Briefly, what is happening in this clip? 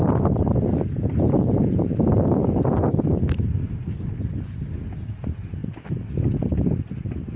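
Footsteps on a dirt path, with many short scuffs and clicks from walking with a handheld camera.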